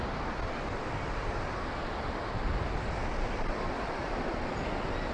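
Steady rush of surf breaking along a wide sandy beach, mixed with wind buffeting the microphone as a low, uneven rumble.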